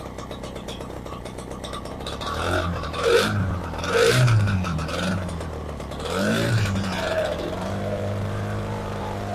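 Rotax 185 two-stroke engine running at a low idle, then revved up three times between about two and seven seconds in, the pitch climbing and dropping each time, before it settles into steady running at a higher speed. Picked up through a noise-deadening microphone, which makes the engine sound strange.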